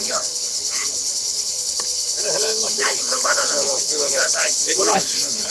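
Cicadas chirring steadily, a continuous high-pitched drone. From about two and a half seconds in, men's voices talk under it in the background.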